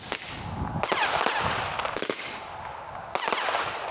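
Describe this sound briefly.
Grand Patriot 'Big Kahuna' 168-shot fireworks cake firing.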